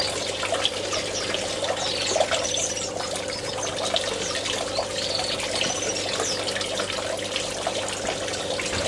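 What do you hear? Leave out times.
Steady trickling, running water from an aviary pool, with many short, high chirps from small finches scattered throughout.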